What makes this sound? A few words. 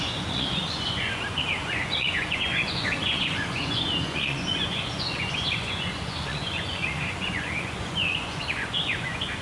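birds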